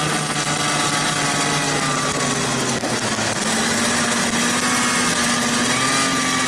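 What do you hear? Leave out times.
Vintage snowmobile engine running under way, heard from the sled itself.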